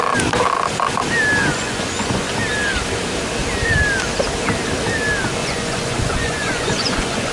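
Wild animal calls: a few loud, short, choppy calls in the first second or so, then a bird repeating a short falling call about once a second.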